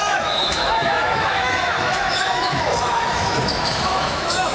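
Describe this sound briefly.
Basketball game noise on a hardwood court: a ball bouncing, sneakers squeaking, and players and spectators calling out.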